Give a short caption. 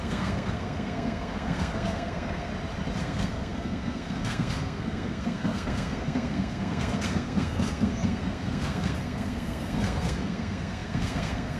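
A Class 66 diesel freight locomotive passes.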